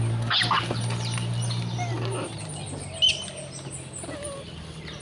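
Long-tailed macaques giving two sharp squeals in quick succession about half a second in, then a shorter high squeak a little after three seconds. A steady low hum runs underneath and stops about halfway through.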